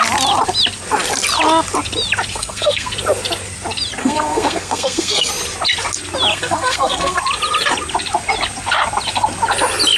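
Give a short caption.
A mixed flock of hens and roosters (Dekalb, Rhode Island Red, Black Australorp and native chickens) clucking while they peck at feed, with scattered short calls.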